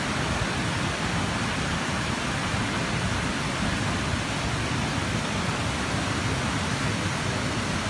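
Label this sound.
creek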